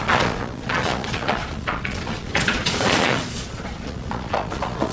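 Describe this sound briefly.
Gift bags and wrapping rustling and crinkling as presents are pulled out and handled, in irregular bursts with a few louder rustles scattered through.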